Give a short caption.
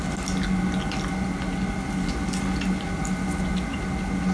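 Chewing and biting fresh strawberries close to the microphone.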